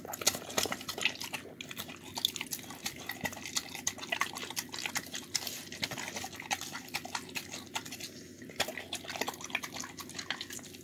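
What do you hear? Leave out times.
Dog eating soft, moist food from a plastic tub: continuous wet smacking, lapping and chewing, with quick clicks throughout.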